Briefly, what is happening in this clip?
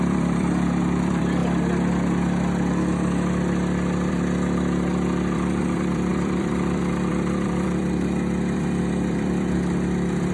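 Engine idling steadily, a loud even low hum that holds the same pitch throughout.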